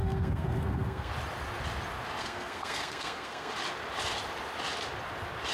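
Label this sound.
wind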